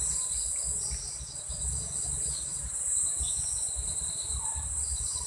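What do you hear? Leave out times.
Night insect chorus: a steady high-pitched buzz with repeated rapid chirping trains from crickets layered on top.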